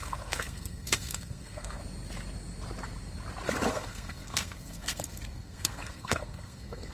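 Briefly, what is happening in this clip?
A hoe working wet mud on a rice-paddy bund: irregular wet slaps and scrapes of the blade in the mud, with sloshing and trickling water.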